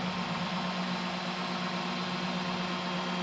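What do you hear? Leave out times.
Parkside cordless angle drill running, its head set at 45 degrees, as it drills through wood. The motor holds one steady pitch throughout and does not bog down; it has no problem going through.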